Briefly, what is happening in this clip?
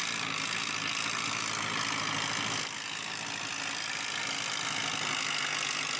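Farmall M farm tractor engine running hard under load as it drags a weight-transfer pulling sled down the track.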